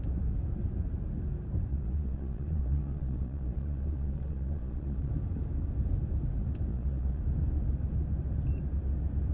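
Steady low rumble of a car driving at road speed, heard from inside the cabin: road and engine noise.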